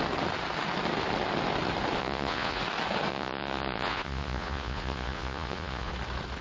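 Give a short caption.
Heavy rain pattering on a tent fly, heard from inside the tent.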